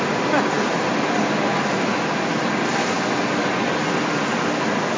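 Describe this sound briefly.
Five-axis CNC router running as it carves a sculpted head, its spindle and axis motors giving faint steady tones over the constant noise of a busy exhibition hall.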